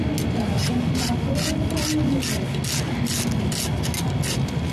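Onions being finely chopped with a blade, a crisp cutting stroke repeating at a steady pace of about two to three a second.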